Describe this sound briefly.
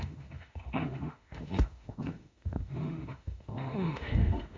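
Dog growling in play while tugging on a cloth toy.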